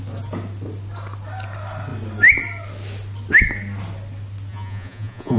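Nestling Eurasian tree sparrows begging with faint, high cheeps. Two loud, short whistle notes that rise sharply and then hold come about a second apart near the middle, over a steady low hum.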